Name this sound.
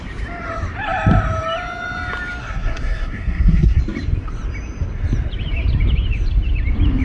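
rooster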